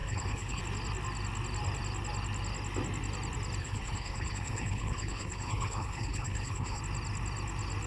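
Night insects chirping in a fast, steady, even pulse over a constant low engine hum.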